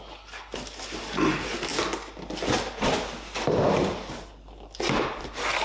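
Cardboard boxes rustling and scraping as a long product box is pulled out of a shipping carton and handled, with a sharp knock about five seconds in as the box is set down on a wooden table.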